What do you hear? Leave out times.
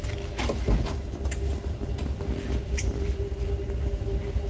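Steady low hum of an indoor room with a thin constant tone, broken by a few light knocks and clicks.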